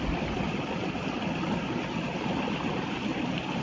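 Water running steadily in a field ditch, a continuous even rush without a break.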